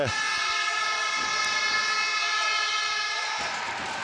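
A steady, horn-like pitched tone held for about three seconds in the arena, fading away shortly before the commentary resumes.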